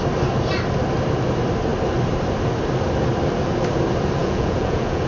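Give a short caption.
Tokyu Oimachi Line train heard from inside the carriage while running at speed: a steady, even running noise from the wheels and running gear on the rails.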